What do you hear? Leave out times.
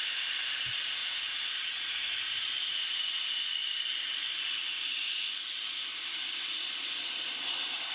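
Hydrogen peroxide rocket belt (jetpack) firing.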